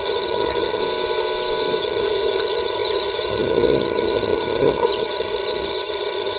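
Steady hum and hiss from a nest camera's microphone, with a short click just after the start and brief swells of low rustling about three and a half and four and a half seconds in.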